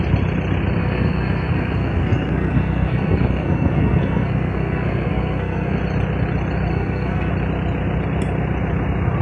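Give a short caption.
An engine running steadily with an even low hum.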